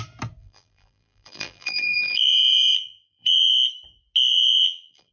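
A couple of sharp clacks, then newly installed Wheelock Exceder fire alarm horn strobes start sounding as the system is tested. The horn gives a high-pitched blast of about half a second, repeating roughly once a second.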